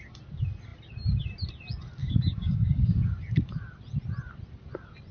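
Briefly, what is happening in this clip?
Outdoor field ambience: wind gusting on the microphone in several low rumbling bursts, with small birds chirping and a few sharp knocks.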